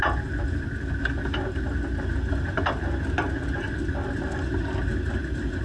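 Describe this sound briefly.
Steady low engine rumble of idling vehicles.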